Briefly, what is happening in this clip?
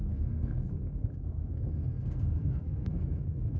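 Steady low rumble of a vehicle being driven: engine and road noise.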